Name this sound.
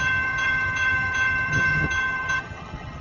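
crossing bell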